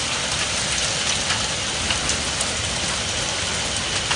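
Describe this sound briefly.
Heavy rain of a thunderstorm falling steadily, with many small sharp taps of drops striking nearby surfaces.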